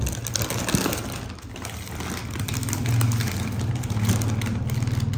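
Plastic food packaging crinkling and rustling as a plastic tray and bags of frozen samosas and rolls are handled, in irregular crackles. A low steady hum sits underneath from about halfway through.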